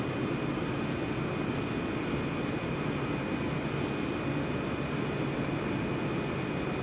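HDPE blown-film extrusion line running: a steady machine hum and rush with a thin, constant high whine over it.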